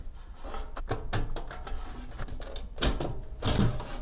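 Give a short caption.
Plastic front faceplate of an eMachines eTower being pried off its steel case, its plastic clips working loose: a run of scattered clicks and knocks.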